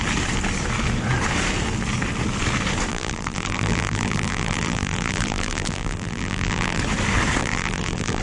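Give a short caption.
Mountain bike descending a gravel singletrack at speed: tyres crunching over loose stones, with wind buffeting the microphone and occasional knocks and rattles from the bike.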